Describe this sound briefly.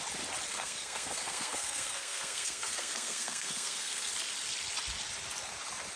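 Water running from a kitchen tap into a ceramic bowl and splashing as hands wash spinach leaves, with the bowl tipped out into a metal sink.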